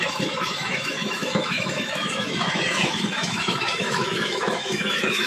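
Water splashing and trickling steadily over a wild boar carcass as it is washed down.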